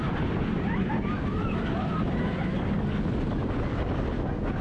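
Intamin wooden roller coaster train running through its wooden structure: a steady rumble of the wheels on the track mixed with wind rushing over the microphone, with riders shouting faintly in the first half.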